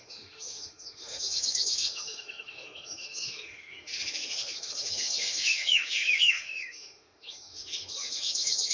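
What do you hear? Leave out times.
Small birds chirping.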